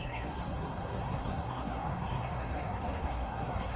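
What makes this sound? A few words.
bird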